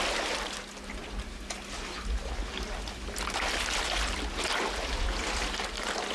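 Sea water washing and splashing around a boat's hull and the rocks, coming in uneven surges over a low steady rumble.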